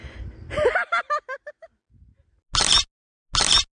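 A woman laughing in a quick run of short ha-ha pulses that fade out, then two camera shutter clicks about a second apart.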